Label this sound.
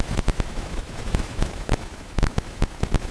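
mouse clicks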